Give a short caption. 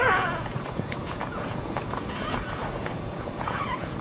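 Newborn dachshund puppy crying in thin, wavering squeals.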